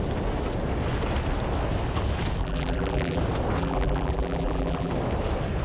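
Heavy wind buffeting the microphone, with water rushing and spraying off the hulls of a Nacra F18 catamaran under sail. A steady, loud rumble throughout.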